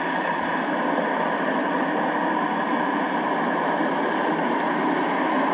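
Steady underwater rushing hum with faint steady tones, heard through a GoPro's waterproof housing: the engine and propeller noise of the Hythe ferry coming in, carried through the water.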